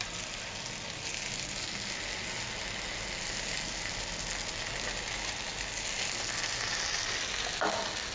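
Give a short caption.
Mushrooms and onions with white sauce sizzling in a frying pan while a spatula stirs them.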